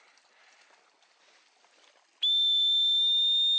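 Dog whistle blown in one long, steady, shrill note lasting about a second and a half, cutting off abruptly.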